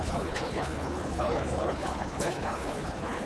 Maribor, Vodnikov Trg, market - market walk before noon
slow walk over crowded market, flood of plastic bags
Maribor, Slovenia, 11 August, ~11:00